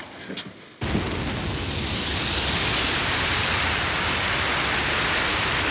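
Storm at sea: wind and heavy waves, a loud steady rush that cuts in suddenly about half a second in after a quiet moment.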